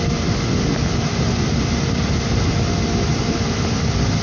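Steady background rumble and hiss with a faint constant hum, without distinct events.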